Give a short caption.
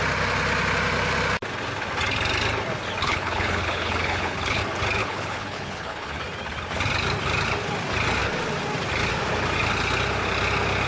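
Sonalika DI 47 RX tractor's diesel engine running steadily as the tractor works through flooded paddy mud, with scattered sharp clatter here and there.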